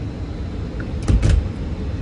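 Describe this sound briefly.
Steady low rumble of the sleeper train running.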